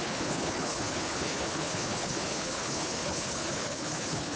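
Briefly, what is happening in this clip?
Muddy flash floodwater from heavy rain rushing down a steep rocky gully, a steady, heavy rush of churning water.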